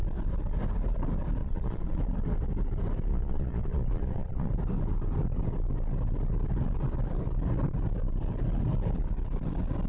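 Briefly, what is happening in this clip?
Saab 9-3 Sport Sedan's turbocharged four-cylinder engine under hard acceleration, heard from inside the cabin over heavy road and wind noise, on a Stage 2 JZW tune with a K&N intake and 2.5-inch catback exhaust.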